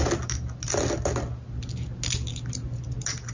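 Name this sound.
coins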